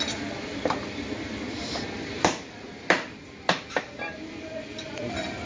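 Butcher's cleaver chopping through goat ribs on a wooden log chopping block: about six sharp chops, the loudest near the middle.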